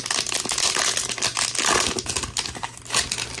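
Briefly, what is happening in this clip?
Foil wrapper of a 2022-23 Panini Prizm basketball card pack being torn open and crinkled by hand.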